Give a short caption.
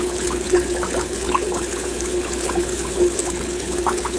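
Aquarium air bubbles rising in continuous streams and bubbling at the water surface, a dense irregular patter of small blips and pops. A steady low hum runs underneath.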